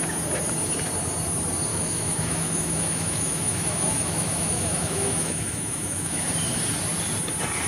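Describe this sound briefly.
Insects droning in the forest: a faint, steady, high-pitched buzz that holds unbroken throughout.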